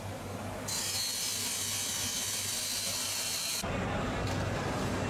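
Knife blade being ground on a spinning grinding wheel: a harsh, steady high hiss with a thin ringing tone, easing off for under a second near the start. About four seconds in it cuts off abruptly and gives way to a low steady hum with scattered light clicks.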